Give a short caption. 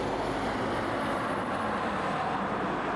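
Twin-engine widebody jet airliner on final approach to landing: a steady rushing jet noise whose tone sweeps slowly up and down as the aircraft comes nearer.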